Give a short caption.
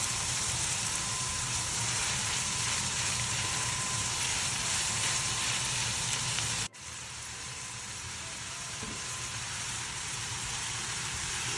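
Sliced pork, onion and chayote strips sizzling steadily in oil in a frying pan.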